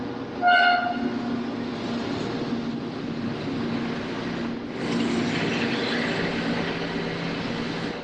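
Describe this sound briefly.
Gardner double-disc grinder running, a steel knife blade in a jig pushed back and forth against the wheel under flowing coolant to grind it to final thickness.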